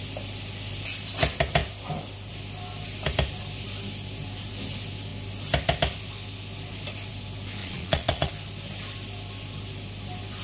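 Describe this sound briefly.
Spatula knocking and scraping against a stainless steel saucepan as thick batter is scraped out of it: a dozen or so short, sharp clinks and knocks at irregular intervals over a steady hiss and low hum.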